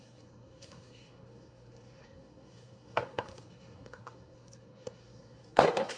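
Small hard objects handled close to the microphone: a single sharp click about three seconds in, a few faint ticks, then a quick run of loud clicks and clatter near the end.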